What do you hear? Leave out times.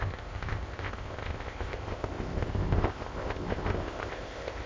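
Wind buffeting the microphone through an open car window at highway speed, with road and traffic noise underneath.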